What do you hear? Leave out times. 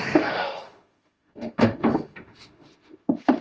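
Heavy steel hook jaw and chain of a J.H. Williams No. 16 chain pipe wrench knocking and scraping as they are moved by hand on a wooden workbench.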